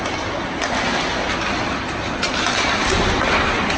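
Ice hockey play in an arena: a steady wash of skate and rink noise, with several sharp clicks and knocks of sticks and puck scattered through it.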